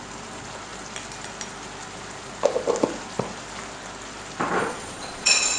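Chopped onion and diced turkey frying in olive oil in a non-stick pan, a steady sizzle. Over it come a few light clicks and knocks of a utensil against the pan, and near the end a sharp ringing clink, the loudest sound.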